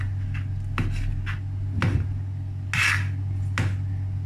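Kitchen knife chopping black mushrooms on a plastic cutting board: short, sharp knife strikes at an irregular pace of about two to three a second, over a low steady hum.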